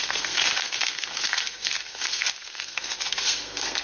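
A plastic spice packet of thyme crinkling as it is handled: a run of quick, light crackles in the first couple of seconds, then a few scattered ones.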